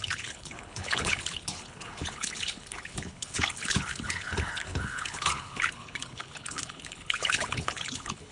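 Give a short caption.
Water splashing and sloshing in a stainless steel bowl as a whole raw chicken is washed by hand, with dripping.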